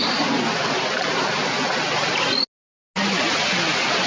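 Steady outdoor background hiss of forest ambience, broken by a high, rising whistled call near the start and again at the end. The sound cuts out completely for about half a second in the middle.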